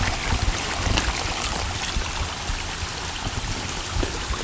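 Shallow water running over sandstone rock, a steady soft hiss.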